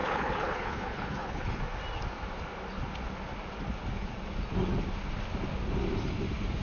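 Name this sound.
wind noise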